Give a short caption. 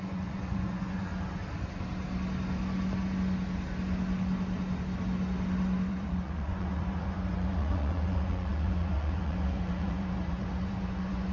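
Ford F-350's 6.2L V8 gas engine idling, heard from inside the cab as a steady hum.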